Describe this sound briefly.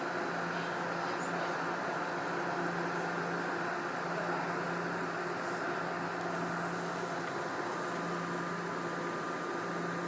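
Toronto Rocket subway train heard from inside in the tunnel: a steady hum and rushing noise.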